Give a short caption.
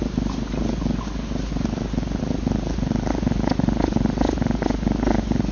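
Three-month-old kitten purring steadily while being stroked, the contented purr of a kitten that is comfortable, wants affection and is getting sleepy.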